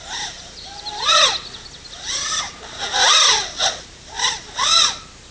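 Brushless motors of a 100 mm micro quadcopter on 1103 motors, whining in a string of short throttle bursts, each rising and then falling in pitch.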